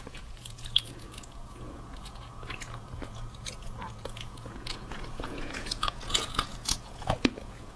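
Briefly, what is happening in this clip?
Cooked crab-claw shells cracking between the teeth, with chewing of the claw meat: many irregular sharp cracks and crunches, a few louder ones standing out.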